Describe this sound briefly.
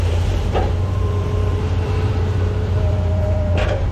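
Hitachi ZX210F-5G excavator's diesel engine running steadily, heard from inside the cab, with thin whining tones coming and going as the hydraulics work the arm and bucket.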